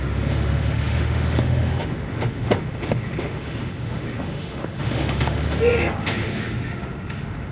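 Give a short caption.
Wind rumbling on the microphone outdoors.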